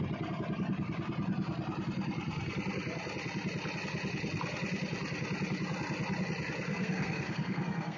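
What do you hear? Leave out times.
A small fishing boat's motor running steadily at cruising speed, with a fast, even engine pulse.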